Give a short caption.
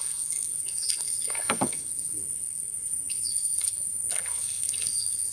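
A wooden canoe being paddled: the paddle splashes and drips in the water, with a few sharp knocks. Under it runs a steady high insect drone, and short bird chirps come now and then.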